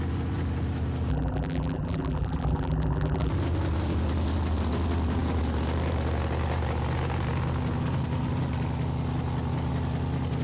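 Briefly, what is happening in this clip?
Supercharged 540 big-block V8 with a 14/71 blower and methanol injection, in a Holden Commodore ute, idling loudly and steadily.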